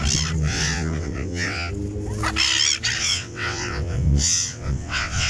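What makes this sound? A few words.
gull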